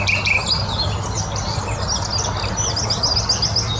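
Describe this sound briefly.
Common nightingale singing: separate phrases with pauses between them, several a fast run of repeated notes.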